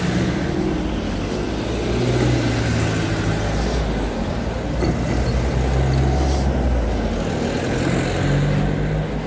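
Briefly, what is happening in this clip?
Road traffic.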